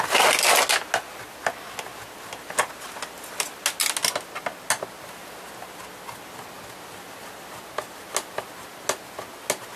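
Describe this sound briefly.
A small screwdriver and hands working on a plastic laptop base: scattered sharp clicks and taps of plastic panels and small screws.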